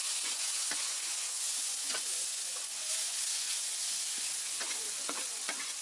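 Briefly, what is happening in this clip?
Noodles, bean sprouts and chives sizzling in a large wok while a metal spatula stirs and tosses them, the spatula scraping and clacking against the pan again and again over a steady frying hiss.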